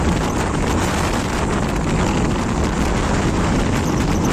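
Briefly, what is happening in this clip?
Steady wind rush buffeting a phone microphone on a motorcycle riding at highway speed, with the bike's engine and road noise underneath.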